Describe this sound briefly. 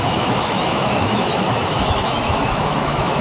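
Steady rushing of a swollen mountain river in spring flood, heard as an even, unbroken noise.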